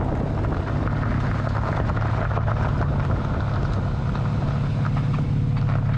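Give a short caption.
1995 Honda Civic driving on the road, heard from low beside the front wheel: a steady engine drone whose pitch shifts as the car changes speed, under tyre and wind rush.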